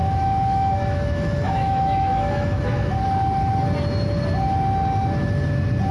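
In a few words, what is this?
level crossing alarm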